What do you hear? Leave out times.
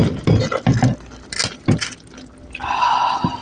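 A utensil working through wet, cooked collard greens and smoked turkey in a pot, making a quick run of clicks, knocks and wet squelches against the pot.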